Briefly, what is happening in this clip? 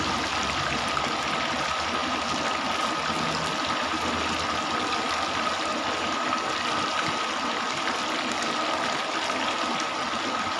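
Chicken pieces sizzling as they deep-fry in a wok of hot oil.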